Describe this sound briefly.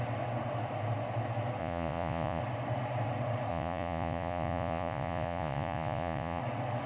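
A steady mechanical hum, even and unchanging throughout.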